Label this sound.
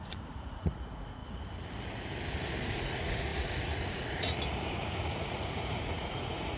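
gas stove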